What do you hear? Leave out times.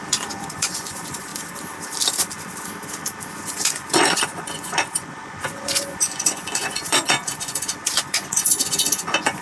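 Irregular metallic clinks and knocks from handling a new rear brake rotor and tools: the rotor is unwrapped from its plastic bag, wiped down and slid onto the wheel hub.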